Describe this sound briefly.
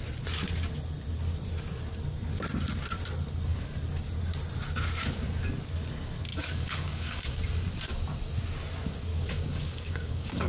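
Scattered light knocks and clicks, a few at a time.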